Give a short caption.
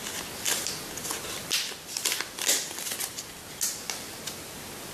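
Kami origami paper crackling and snapping as hands pinch and shape the folds of a paper dog, with irregular crisp clicks spread through, some sharp and loud.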